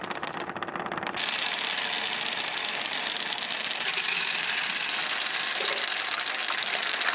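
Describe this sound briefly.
Many small coloured balls rolling and clattering against each other inside clear plastic pipes and an acrylic chute: a dense, rapid rattle of clicks.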